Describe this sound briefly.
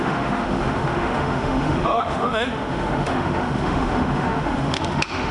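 Sheet-metal bending rolls running steadily with a machine hum as a half of aluminium scaffold tube about 2 mm thick is flattened between the rollers, with several sharp metallic knocks along the way.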